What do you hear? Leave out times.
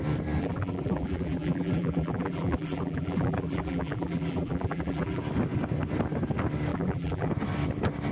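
A boat's engine running steadily under way, over the rush of wind on the microphone and water against the hull.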